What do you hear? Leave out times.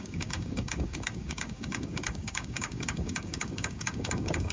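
Swaraj 963 FE tractor's diesel engine running, a fast, even clicking over a low rumble. Its fuel filters have just been changed after dirt in them starved the engine of diesel.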